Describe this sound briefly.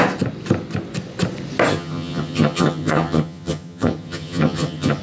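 Knife mincing garlic on a cutting board.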